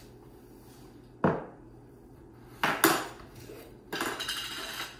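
A metal spoon and glass jars knocking and clinking: a sharp knock, then two quick clinks. Then about a second of rasping as a screw-top lid is turned on a glass jar.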